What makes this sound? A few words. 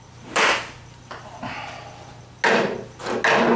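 golf club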